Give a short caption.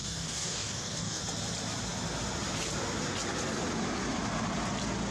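A motor vehicle passing by.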